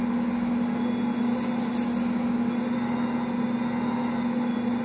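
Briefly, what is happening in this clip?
Ankarsrum stand mixer running steadily, its motor turning the bowl while the dough hook kneads bread dough: an even hum at a constant pitch.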